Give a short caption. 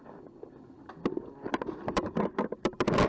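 Mountain bike riding a rough dirt trail, heard on a bike-mounted camera: tyre rumble and wind noise.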